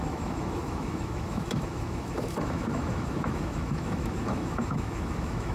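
Plastic fender-liner fasteners clicking and snapping as they are worked loose, about half a dozen sharp clicks scattered through, over a steady low background rumble.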